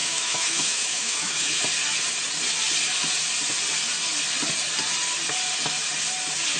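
Minced pork sizzling as it is stir-fried with shrimp paste and garlic in a hot pan: a steady hiss, with a wooden spatula scraping and knocking against the pan in scattered short clicks.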